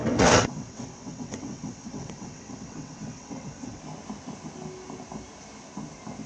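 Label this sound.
camera handling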